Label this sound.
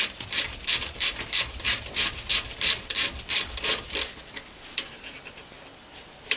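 ratchet wrench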